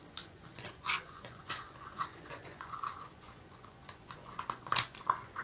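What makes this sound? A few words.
paper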